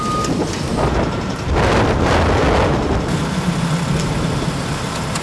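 Strong storm wind buffeting the microphone as a steady low rumble, with a louder rush of noise from about a half to three seconds in.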